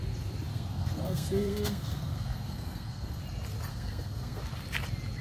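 Footsteps of a person walking on grass over a steady low rumble, with a few light clicks. A brief voice sound comes about one and a half seconds in.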